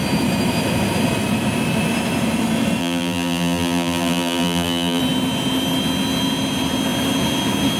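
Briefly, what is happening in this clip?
Giant radio-controlled Kamov Ka-32 coaxial helicopter running up on the ground: its engine and two counter-rotating rotors spool up with a loud whine that slowly climbs in pitch.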